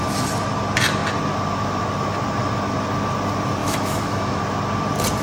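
A few sharp taps of a paring knife cutting through spring onions onto a plastic cutting board, over a steady mechanical hum.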